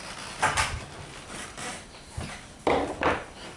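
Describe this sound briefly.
Needle-nose pliers being handled and set down on a wooden desktop.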